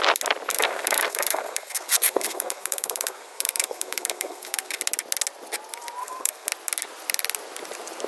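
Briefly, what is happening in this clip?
Ingot mold gripped with pliers, scraping and knocking against brick and concrete as it is shifted: a scatter of sharp scrapes, clicks and knocks.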